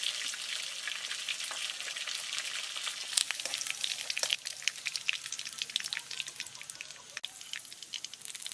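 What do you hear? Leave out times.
Battered chicken intestine pakoda deep-frying in hot oil in a wok.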